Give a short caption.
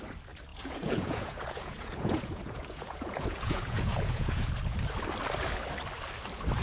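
Kayak paddle strokes through choppy sea water, with splashes and water rushing along the hull of a fishing kayak.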